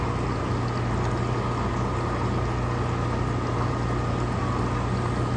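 Reef aquarium pumps and water circulation: a steady low hum under a constant watery hiss.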